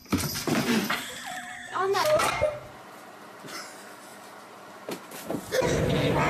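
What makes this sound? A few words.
cat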